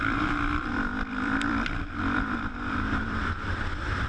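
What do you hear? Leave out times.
KTM off-road motorcycle engine running under changing throttle, its pitch rising and falling.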